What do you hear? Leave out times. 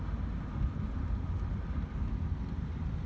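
Steady low road noise inside a moving car's cabin at highway speed: tyre and engine rumble with no break.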